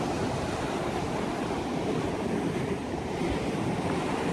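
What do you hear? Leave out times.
Sea waves breaking and washing over rocks at the foot of a cliff, with wind buffeting the microphone.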